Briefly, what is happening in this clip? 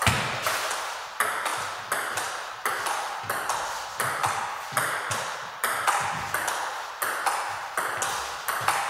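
Table tennis rally.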